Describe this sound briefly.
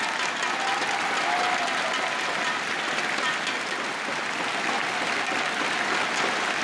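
Large crowd applauding: a steady wash of clapping with many individual sharp claps standing out.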